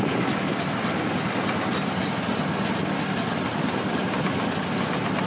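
Tractor engine running steadily, heard from the driver's seat, with an even low drone.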